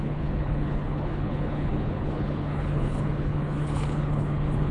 Ruzafa, Valencia, Valencia, España - Estación de Valencia